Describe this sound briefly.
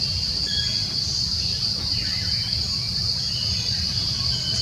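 Tropical insects droning steadily on one high pitch, with scattered short chirps and a low hum underneath.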